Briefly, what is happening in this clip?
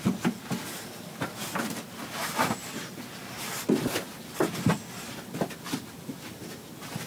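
Bouvier des Flandres puppy scuffling and rolling on a doormat over wooden deck boards: scattered soft knocks and thumps.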